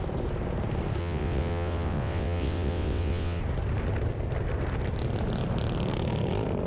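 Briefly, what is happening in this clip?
Mini bike engine running loud and steady, its pitch wavering slightly without hard revving.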